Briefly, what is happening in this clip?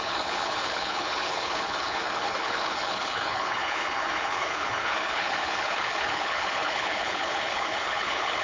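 Jeweller's gas torch flame hissing steadily, played on a metal belt buckle blank to heat it until the solder flows around the rope border.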